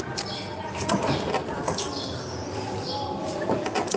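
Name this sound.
construction work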